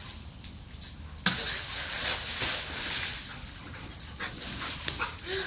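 Splash in a swimming pool about a second in, followed by a couple of seconds of splashing water. Near the end a dog gives a short whine.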